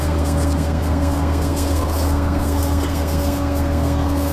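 Marker pen writing on a whiteboard: a quick run of short scratchy strokes as words are written, over a steady low hum.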